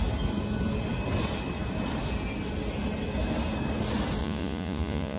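Freight train of autorack cars rolling past, with the steady noise of wheels on rails and a steady low tone throughout.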